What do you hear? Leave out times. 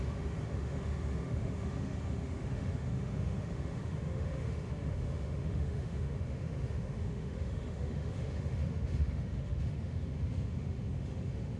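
Container freight train wagons rolling past on the rails: a continuous low rumble and rattle of steel wheels on track.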